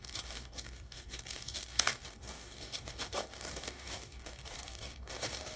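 Earbud packaging being handled: scattered crinkling and rustling with small clicks, and one sharper click about two seconds in.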